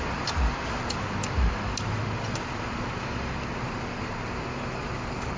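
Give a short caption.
A person chewing a bite of grilled beef satay close to the microphone.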